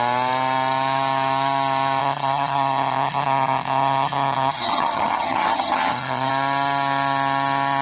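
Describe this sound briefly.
Two-stroke chainsaw ripping lengthwise through a dry waru (sea hibiscus) log with a blunt chain.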